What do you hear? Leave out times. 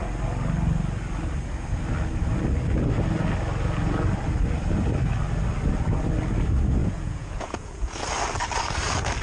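Skis scraping and hissing over groomed, corduroy-textured snow during a downhill run, with wind rumbling on the body-mounted camera's microphone.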